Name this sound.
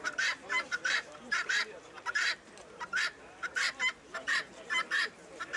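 poultry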